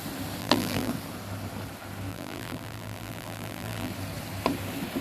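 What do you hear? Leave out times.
Long beans and tempe sizzling steadily as they are stir-fried in an aluminium wok.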